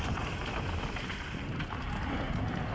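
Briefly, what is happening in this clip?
Mountain bike descending rocky dirt singletrack: tyres rumbling over stones and leaves, with the bike rattling over the bumps and wind buffeting the microphone.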